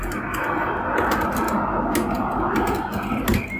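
Computer keyboard typing in irregular, scattered keystrokes, as a web search is typed in.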